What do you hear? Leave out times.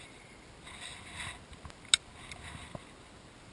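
Steady wind and water noise around a small fishing boat, with scattered knocks and clicks from handling a baitcasting rod and reel.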